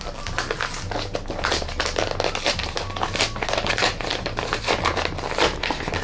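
A large kraft-paper envelope being torn open by hand, the stiff paper crinkling and ripping in short, irregular strokes.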